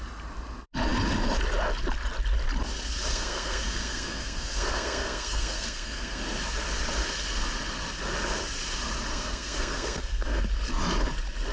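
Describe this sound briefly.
Sea water splashing and rushing around a surfboard as it is paddled and ridden through waves, with a heavy low rumble of water and wind on the camera's microphone.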